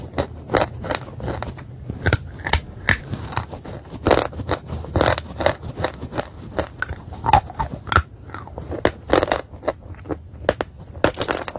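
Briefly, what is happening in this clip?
Chalk being bitten and chewed close to the microphone.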